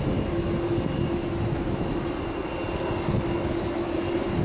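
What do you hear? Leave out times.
Boeing 787-9 airliner on final approach with its landing gear down, its jet engines making a steady drone with a constant humming tone.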